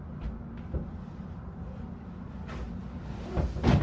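A crib mattress being handled and set down into a wooden crib: a few faint knocks, then a loud thump near the end as it lands on the lowered base. A steady low hum runs underneath.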